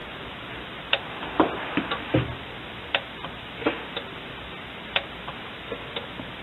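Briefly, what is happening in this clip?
Solenoids driving a small swimming turtle robot's flippers, clicking as they work.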